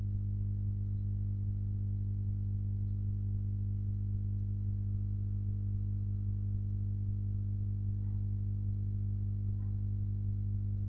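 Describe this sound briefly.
A steady low electrical hum runs throughout.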